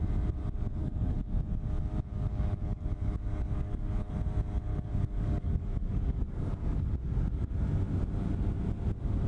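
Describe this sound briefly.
BMW F800 GS parallel-twin engine running steadily at road speed, its pitch dipping and rising gently with the throttle through the bends, under a heavy low rush of wind noise on the bike-mounted microphone.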